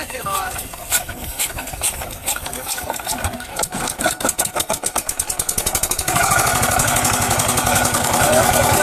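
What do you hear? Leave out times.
A stationary Petter diesel engine starting.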